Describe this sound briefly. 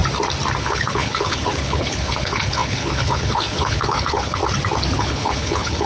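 Fox eating egg from a plate.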